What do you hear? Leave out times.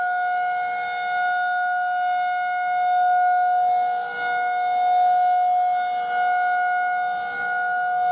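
Federal Signal 2001-SRNB rotating electromechanical warning siren sounding its steady alert tone in a one-minute test. The single pitch holds steady while the loudness swells and fades as the horn turns.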